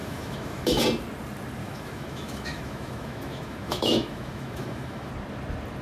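Two loud metal clanks about three seconds apart over a steady hiss; the second comes as the heavy iron wok is set down on the wok burner ring.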